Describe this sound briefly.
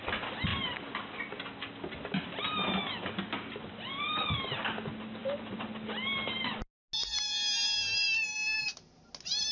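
Cats meowing in a run of short clips.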